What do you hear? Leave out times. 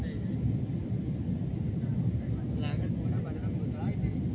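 Airliner cabin noise in flight: a steady low roar of the jet engines and rushing air, heard from a window seat over the wing.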